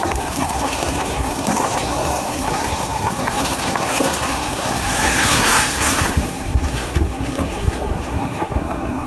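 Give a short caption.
A pot of fresh khao piak rice noodles boiling on the stove, with steady bubbling water.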